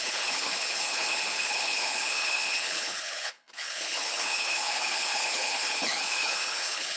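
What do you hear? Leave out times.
Drill with a right-angle drive attachment running under load, boring a hole through the beam and wood with a steady whine.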